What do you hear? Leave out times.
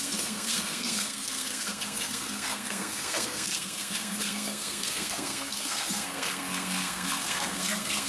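Handheld shower sprayer rinsing shampoo out of long hair at a salon backwash basin: a steady rush of running water spraying through the hair and splashing into the sink, over a steady low hum.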